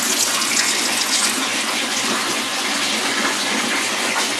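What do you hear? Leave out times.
Bathroom sink faucet running steadily into the basin.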